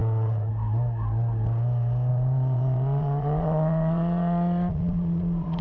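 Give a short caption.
Mazda Miata's four-cylinder engine heard from inside the cabin during an autocross run, revs climbing and dropping again and again as the car accelerates and lifts between cones.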